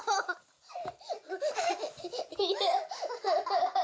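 Young girls laughing, with a brief pause about a second in and quick repeated bursts of laughter later on.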